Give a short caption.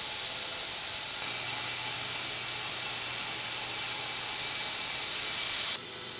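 Homemade wide-cut bandsaw mill sawing through a walnut log: a steady, loud hiss of the blade in the wood over a low steady hum.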